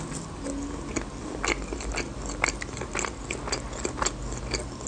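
A person biting into and chewing a crispy McDonald's chicken nugget: a bite at the start, then a string of short, irregular crunches as it is chewed.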